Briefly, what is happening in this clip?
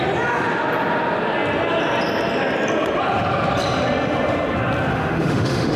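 Indoor futsal game in an echoing sports hall: players' shouts and calls ring around the hall, with occasional thuds of the ball being kicked and bouncing on the hard floor.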